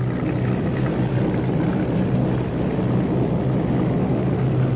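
Piston engines of a Lancaster bomber and an escorting Mustang fighter droning steadily in flight, a low, even propeller-aircraft hum.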